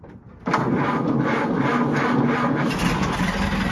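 Ford Model A four-cylinder flathead engine being started: the starter engages suddenly under a second in and cranks with an even pulsing of about four beats a second, then the engine catches and settles into a steady run about three seconds in.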